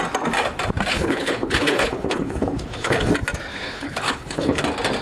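Coil of 3/4-inch copper pipe being handled on a wooden workbench: the copper turns knock, clink and scrape against each other and the bench in a busy run of small clatter that eases about three and a half seconds in.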